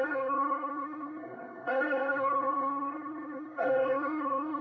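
A large bell tolling three times at the same pitch, about two seconds apart, each strike ringing on and slowly fading.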